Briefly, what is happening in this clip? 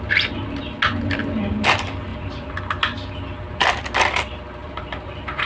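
Plastic ice candy mould being handled: its pink plastic stick-lids are worked out of and back into the mould, giving irregular sharp clicks and short squeaks of plastic rubbing on plastic.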